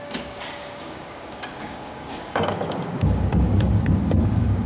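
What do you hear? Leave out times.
Piano strings being handled on a grand piano's cast-iron frame: scattered sharp metallic clicks and ticks of wire against the pins.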